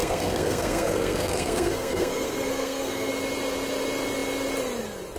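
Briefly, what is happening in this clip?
Electric hand mixer running steadily, its beaters whisking chilled milk and whipping-cream powder in a stainless steel bowl.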